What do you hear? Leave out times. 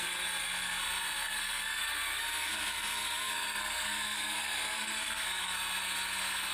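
Race car engine heard from inside the cockpit at racing speed, its note climbing and dropping again and again through the laps. Wind and drivetrain noise run underneath.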